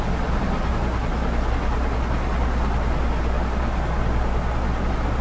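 Steady low hum with an even hiss above it, unchanging throughout: the recording's background noise, with no distinct events.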